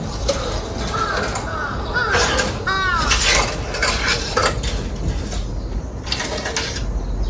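A crow cawing, two short calls about a half and two and a half seconds in, with scratchy brushing as a twig broom is swept along the eaves.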